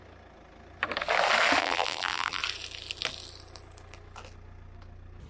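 Car tyre rolling over and crushing a block of dry floral foam studded with pretzel sticks: a loud crunching and crackling starts about half a second in and lasts about two seconds, followed by a few sharp snaps, over a low steady hum.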